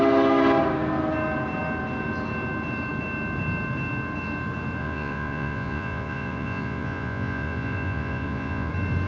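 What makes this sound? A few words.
train horn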